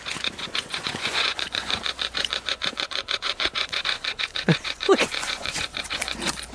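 Hack shack spirit box, a modified Radio Shack radio, sweeping through stations: chopped radio static pulsing about eight times a second, with brief snatches of broadcast voice about four and a half seconds in.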